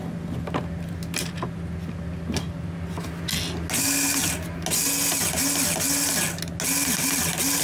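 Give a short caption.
Light clicks and knocks of small plastic Lego parts being handled.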